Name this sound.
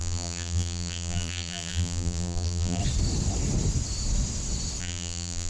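insects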